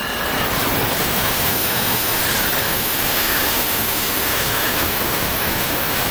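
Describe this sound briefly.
Tokaido Shinkansen 700 series bullet train passing close by at speed: a rushing noise builds as it approaches.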